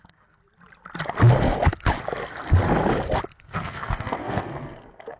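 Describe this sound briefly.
Seawater splashing and churning over a waterproof action camera as a wave washes over it and it goes under.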